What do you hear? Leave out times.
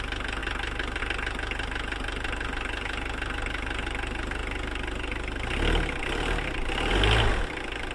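A Mitsubishi 4D56 four-cylinder diesel.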